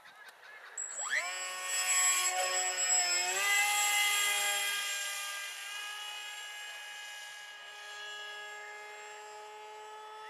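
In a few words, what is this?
RC plane motor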